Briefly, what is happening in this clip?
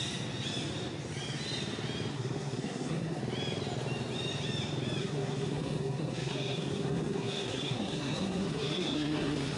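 Baby long-tailed macaque giving repeated short, high squealing calls in quick little runs while clinging to another monkey.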